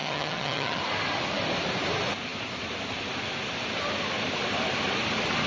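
Steady rush of a waterfall pouring into a narrow rock canyon, with faint voices of people beneath it. The level dips slightly about two and a half seconds in.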